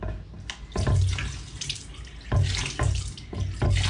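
Water poured from a small plastic pail into a ceramic vessel sink, splashing in several uneven gushes.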